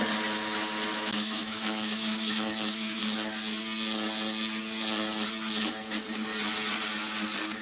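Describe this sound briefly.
Electric power tool running steadily: an even motor hum with a hiss over it.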